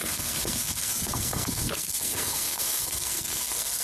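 Seasoned smash-burger patties sizzling on a hot Blackstone steel propane griddle, a steady frying hiss, with several sharp pops and clicks in the first two seconds.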